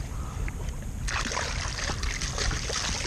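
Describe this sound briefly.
Hooked fish thrashing and splashing at the water's surface beside a kayak.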